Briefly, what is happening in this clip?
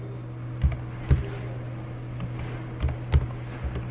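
Computer keyboard being typed on in irregular runs of keystrokes with short pauses between, over a steady low hum.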